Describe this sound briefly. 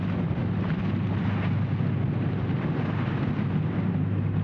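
A small motorboat's engine running steadily with water rushing against the hull as the boat crosses waves.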